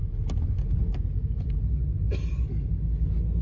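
Steady low engine and road rumble heard from inside a moving road vehicle, with a few light clicks and a short hiss about two seconds in.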